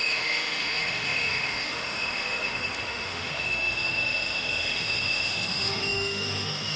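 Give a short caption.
Twin turbofan engines of a two-seat Sukhoi Flanker fighter running as it taxis on the runway: a steady high-pitched whine over a low rumble.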